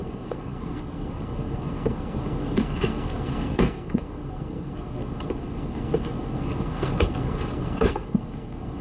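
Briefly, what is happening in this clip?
A cat biting and tearing at the edge of a cardboard box.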